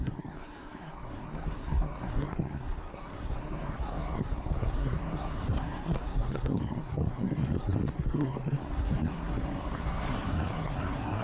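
Bell crickets (suzumushi) chirping, a high ringing note repeated about twice a second, over an uneven low rumble.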